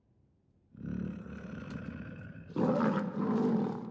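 A tiger roaring: the sound starts about a second in and swells into a louder roar near the end, then fades away.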